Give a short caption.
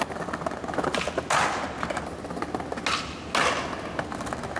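Skateboard wheels rolling over stone paving tiles, broken by about seven sharp clacks of the board popping and landing on flatground tricks, several of them in quick pairs.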